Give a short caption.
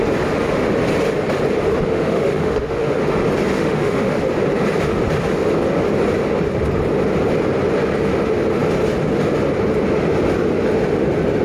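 Train running over a railway bridge, heard from on board: a steady, loud noise of wheels on the rails, with a few faint knocks.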